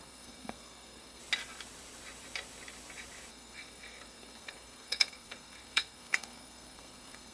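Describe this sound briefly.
Metal rail handguard and AK parts clicking and knocking together as the rail is worked into place over the barrel: scattered sharp clicks, a few in quick pairs.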